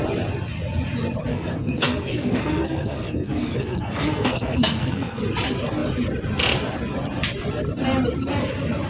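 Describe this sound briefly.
A caged mantenan songbird calling.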